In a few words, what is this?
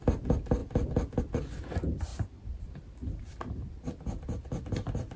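pencil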